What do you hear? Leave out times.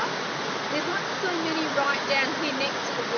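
Steady rush of a waterfall and cascades pouring over smooth rock, with scattered short gurgles on top; a very noisy, unbroken water sound.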